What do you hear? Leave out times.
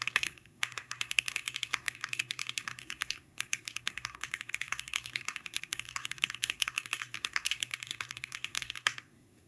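Fast typing on a Monsgeek M1W mechanical keyboard built with no foam, a tape mod, a PC plate, ABS keycaps and lubed Cherry MX Hyperglide Black linear switches: a dense run of key clacks in bursts, broken by several brief pauses.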